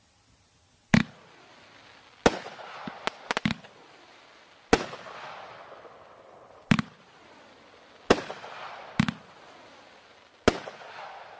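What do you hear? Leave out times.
Secret Agent 500-gram 30-shot firework cake firing its comet shots one after another.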